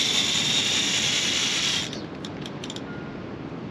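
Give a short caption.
Sea-fishing reel's spool spinning fast as line pays out during a cast with a heavy lead.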